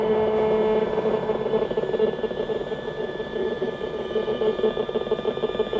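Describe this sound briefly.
EMFields Acoustimeter RF meter's speaker turning the microwave signals of a nearby cell tower into sound.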